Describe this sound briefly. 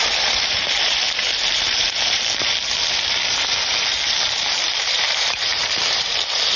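Steaks frying in hot oil on a round pan over a wood fire: a steady, loud sizzle with scattered small pops and crackles.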